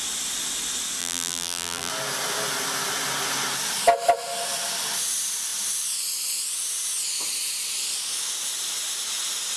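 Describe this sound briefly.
Steam locomotive Mount Lyell No. 5, an Abt rack tank engine, venting steam with a loud, steady hiss.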